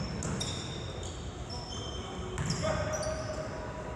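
Basketball being played on a hardwood gym floor: sneakers squeak in many short, high chirps, with a ball bouncing and a few sharp knocks.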